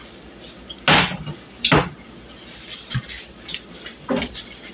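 A few separate knocks and clinks of kitchenware as a ceramic soup bowl with a spoon in it is set down on the stovetop: two sharper knocks about a second and two seconds in, then a few softer taps.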